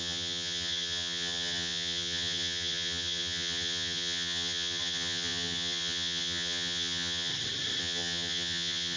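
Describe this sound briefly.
Steady high-pitched drone of an insect chorus, unbroken and unchanging in level.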